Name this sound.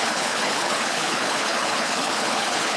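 waterfall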